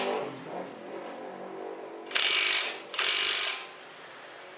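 Cordless impact wrench with a socket extension hammering on brake caliper bolts in three short bursts: one at the start and two close together about two seconds in, as the caliper is bolted back on.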